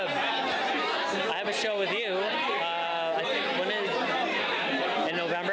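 Speech: a man talking over the steady chatter of a crowd of people.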